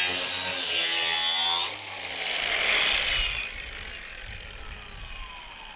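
Angle grinder grinding the edge of a steel lawn mower blade, a steady motor whine over a rough grinding rasp. About one and a half seconds in it is switched off and the disc spins down, its whine falling steadily in pitch.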